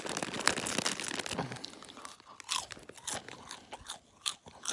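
Mouth chewing crunchy Holy Corn popcorn close up: a quick run of crunches for about two seconds, then slower, separate crunches.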